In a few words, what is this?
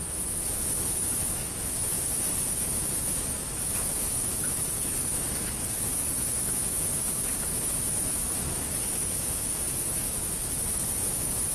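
cricket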